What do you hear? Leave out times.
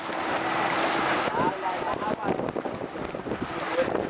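Wind buffeting the microphone and water rushing past the hull of a motor boat under way, with scattered voices.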